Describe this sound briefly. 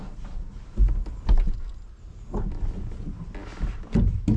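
Scattered knocks and thumps from someone shifting about inside a pickup-truck topper shell and handling its side sliding window, over a steady low rumble of wind on the microphone.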